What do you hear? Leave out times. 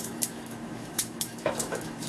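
A silicone basting brush working oil across the ridges of a hot stovetop grill pan: a handful of scattered light knocks and clicks as brush and pan bump, over a steady low hum.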